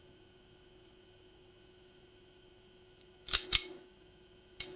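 Steel slide of an Astra Constable Sport .22 LR pistol (a deactivated gun) worked by hand: two sharp metal clicks in quick succession about three and a half seconds in, then a fainter click near the end. A faint steady hum is heard before the clicks.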